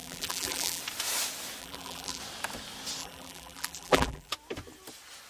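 A small electric motor inside the car hums steadily, then stops. About three and a half seconds in, the car door shuts with a heavy thud, followed by a smaller knock.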